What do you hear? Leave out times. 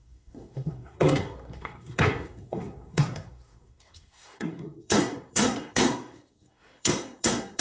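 Hammer blows on a spanner against the rusted-solid spring collar of a motorcycle rear shock held in a vise.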